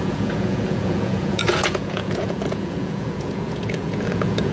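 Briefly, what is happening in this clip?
Ice cubes dropping and clattering into a blender jar.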